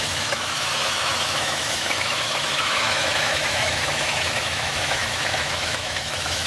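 Bone-in ribeye steaks sizzling steadily in hot grease in a pan as they are turned with a fork, the water cooked out and the meat frying in its fat. A low steady hum runs beneath.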